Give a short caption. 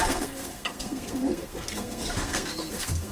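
Domestic pigeons cooing in a loft, with wing flaps and rustling as a bird takes off and lands.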